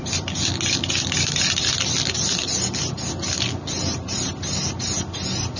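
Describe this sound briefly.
Aerosol spray-paint can hissing in many short, quick bursts as paint goes onto a metal tool chest.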